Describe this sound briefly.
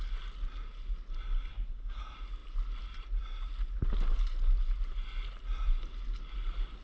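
Water sloshing and lapping around a stand-up paddleboard on open sea, with a steady low rumble of wind on the action camera's microphone.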